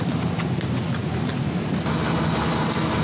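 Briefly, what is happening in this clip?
Steady outdoor insect chorus, a high continuous chirring, over a low rumble.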